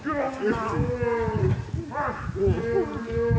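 Human voices calling out in long, drawn-out wordless shouts or cries, with shorter vocal sounds between them.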